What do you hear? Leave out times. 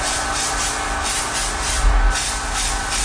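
Airbrush spraying black leather paint in many short on-off bursts of hiss as the trigger is pulled and released, building up thin coats on a scuffed boot.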